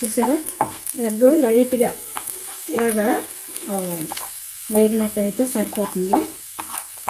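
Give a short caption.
Egg and diced potatoes frying in a pan.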